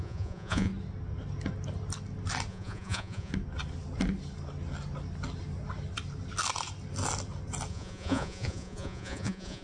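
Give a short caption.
Close-miked eating: chewing, wet mouth clicks and crunchy bites of rice and salted fish eaten by hand, coming irregularly over a steady low hum.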